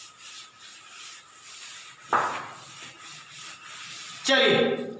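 Chalkboard being wiped clean with a duster, rubbing across the board in quick repeated strokes. About halfway through there is one sudden, louder short sound.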